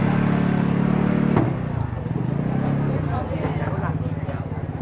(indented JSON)
{
  "title": "Ln., Zhongzheng Rd., Zhonghe Dist. - Walking in the market",
  "date": "2012-02-14 16:39:00",
  "description": "Walking in the market\nSony Hi-MD MZ-RH1+Sony ECM-MS907",
  "latitude": "25.00",
  "longitude": "121.49",
  "altitude": "16",
  "timezone": "Asia/Taipei"
}